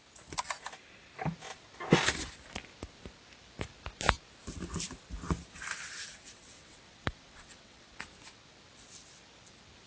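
Cardstock and paper being handled on a tabletop: scattered light taps, clicks and brief rustles as cards are picked up and moved, thinning out after about six seconds.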